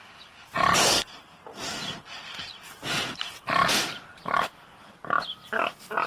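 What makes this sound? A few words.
pig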